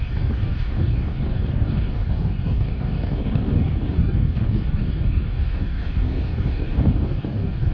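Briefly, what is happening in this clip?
Steady low rumble of a car sitting stationary at idle, with other vehicles passing through the intersection ahead from time to time.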